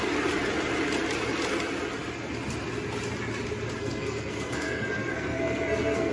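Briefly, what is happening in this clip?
Model diesel freight train running on its track with a steady rumble of wheels and motor.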